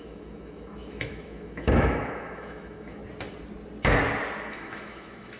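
A door shutting twice: two sharp thuds about two seconds apart, each with a short ring-out.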